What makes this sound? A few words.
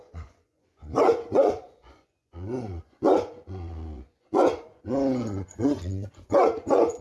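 dog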